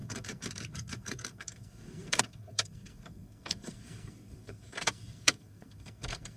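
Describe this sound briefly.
Interior plastic trim of a Mercedes CLA 250 creaking and clicking irregularly over the low road hum while the car is driven: cabin rattles from the plastic panels.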